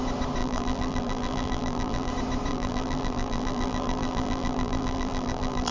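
A steady background hum with a fast, even pulse in its loudness. Two faint clicks come near the end.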